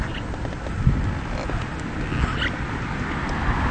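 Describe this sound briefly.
Two cars passing on the street alongside, each swelling and fading.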